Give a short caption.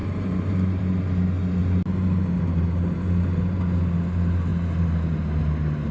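Kubota DC-70 combine harvester's diesel engine running steadily under load while the machine cuts rice on its tracks through mud.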